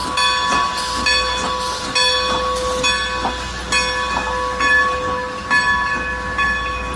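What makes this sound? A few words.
locomotive bell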